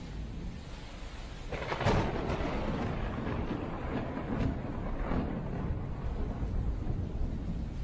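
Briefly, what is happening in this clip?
Thunder during a lightning storm.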